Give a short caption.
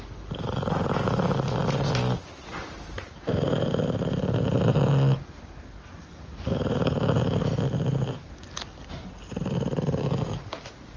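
Boston terrier growling.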